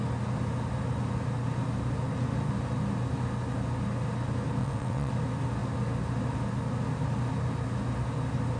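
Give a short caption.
Steady low electrical or mechanical hum with faint hiss, unchanging throughout.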